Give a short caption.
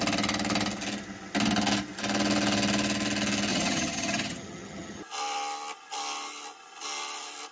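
Turning tool cutting a spinning wood blank on a lathe, taking it down to a round plug. It begins as a steady cutting hiss over the lathe's hum.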